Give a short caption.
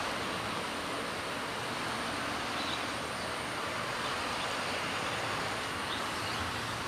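Steady hum of road traffic.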